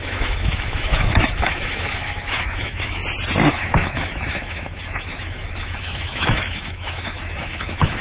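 Rams head-butting: sharp cracks of horns and skulls clashing, about six in all, some in quick pairs, the loudest about three and a half seconds in, over a steady background hiss.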